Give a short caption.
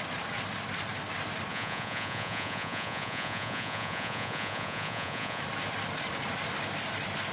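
1983 New Holland combine harvester running, its Fiat diesel engine and threshing machinery making a steady mechanical din.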